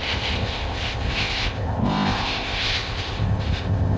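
A plastic bag rustling and crinkling in a few short bouts as it is worked open by hand, over a steady low hum.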